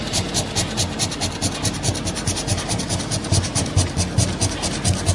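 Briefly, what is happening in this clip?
A coin scraping the coating off a paper scratch-off lottery ticket in quick, short, repeated strokes.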